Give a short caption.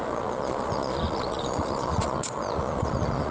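Outdoor ambience of steady wind rushing, with small birds chirping and twittering high above it throughout.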